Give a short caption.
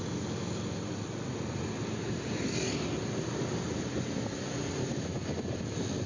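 Motorbike engine running at low speed in slow street traffic, its note rising and falling a little as it speeds up and eases off.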